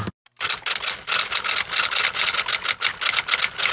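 A rapid, irregular run of sharp typewriter-like key clicks, about eight a second, starting just over half a second in after a brief silence.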